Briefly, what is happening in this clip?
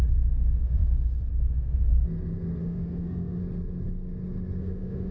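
Sleeper bus running, heard from inside the cabin: a deep rumble of engine and road noise.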